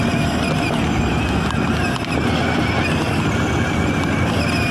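Children's battery-powered ride-on toy jeep driving over asphalt: its plastic wheels roll with a steady rumbling noise while the small electric motor runs.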